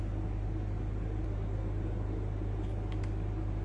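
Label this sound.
pouring liquid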